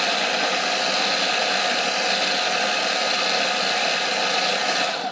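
Countertop food processor blending at speed 10, whirring steadily as it purées a cold avocado-and-cucumber cream with ice. It winds down and stops about five seconds in.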